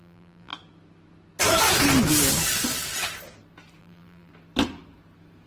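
A golf ball reaches the hard plastic ball-return unit at the end of a putting mat and clatters and rolls around in it for about two seconds, fading away. About three seconds later comes a single sharp click of a putter striking the next ball. A low steady hum sits underneath.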